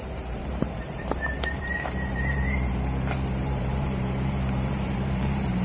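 Soft, irregular footsteps on a dirt path under a steady high insect drone, with one faint, short whistled bird call in the first half. A low steady hum comes in about two seconds in.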